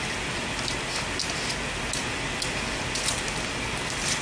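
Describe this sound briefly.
A shih tzu chewing and tugging at a hanging plastic frog toy on a coiled spring.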